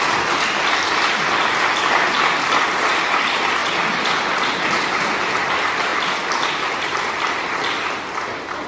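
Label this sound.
applause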